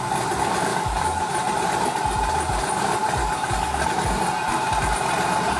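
Twin-turbo 6.0-litre LS2 V8 idling steadily on a freshly built truck still being tuned from a laptop.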